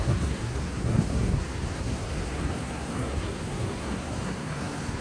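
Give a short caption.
Mikaeri Falls, a tall waterfall, pouring: a loud, steady roar of falling water.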